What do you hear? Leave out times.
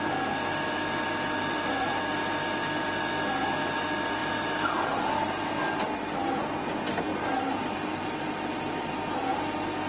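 INDEX G200 CNC lathe running a machining cycle: steady whirring of spindles and drives.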